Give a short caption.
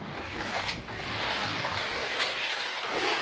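Water swishing and splashing around a push net being pushed through shallow sea water, in uneven surges.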